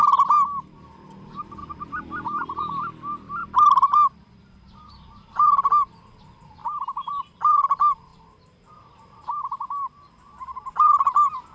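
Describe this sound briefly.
Local zebra dove (perkutut) singing steadily.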